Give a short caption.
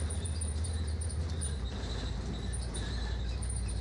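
Scania K310UD double-decker bus engine pulling away and accelerating, heard from inside the bus.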